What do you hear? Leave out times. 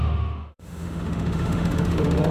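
Tractor engine droning steadily inside the cab.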